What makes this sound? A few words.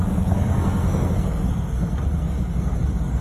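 airplane engine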